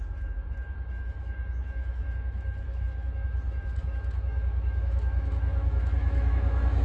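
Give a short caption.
Diesel locomotive approaching and passing close.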